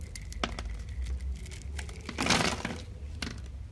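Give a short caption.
Utility-knife blade cutting and scraping through a bar of dry soap: irregular crisp crunches and scrapes as small cubes and slivers break off, with a few sharper, louder cracks among them.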